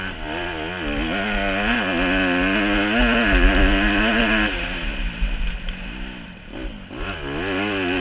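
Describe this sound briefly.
Motocross bike engine revving up and dropping back again and again as the rider accelerates, shifts and backs off over the dirt track, with heavy wind buffeting on the helmet-mounted microphone.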